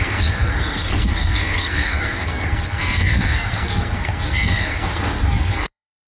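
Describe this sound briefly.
Songbirds singing.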